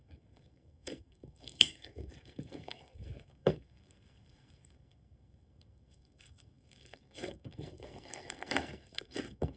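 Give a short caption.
Hands squishing and kneading clay slime in a glass tray: irregular sticky crackles and pops as the slime is pressed and pulled, with a couple of quiet pauses.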